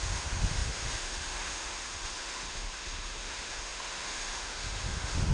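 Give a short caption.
Skis hissing as they slide over snow on a descent, with wind buffeting the microphone.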